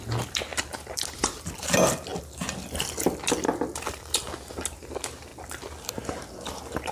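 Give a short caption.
People at a table biting and chewing crisp fried food such as old-style Korean fried chicken.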